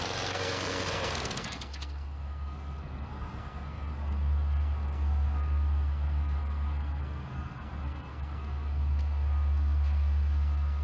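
Gas push mower's small engine running in place, a steady low hum that swells and eases. About one and a half seconds in, a louder hissing noise over it stops abruptly.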